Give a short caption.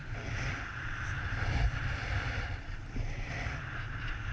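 Wind buffeting a helmet-mounted camera's microphone during a snowboard run.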